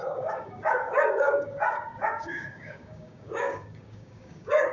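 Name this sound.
dog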